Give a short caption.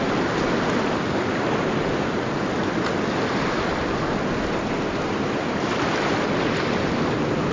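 Small waves lapping onto a rocky sand beach.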